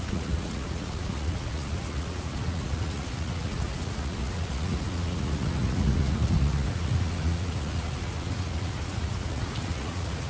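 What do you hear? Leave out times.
Steady rain with thunder.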